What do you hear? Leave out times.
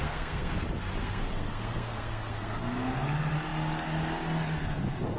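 Lada Niva 4x4 driving through shallow water and up a muddy bank.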